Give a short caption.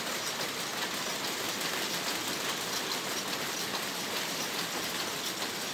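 Rapier looms running: a loud, steady, rapid mechanical clatter that does not let up.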